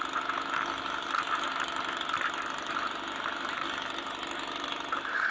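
VW race car's engine idling, heard from inside the cabin, with irregular knocks from a gloved hand handling the in-car camera. A louder steady high-pitched tone sets in near the end.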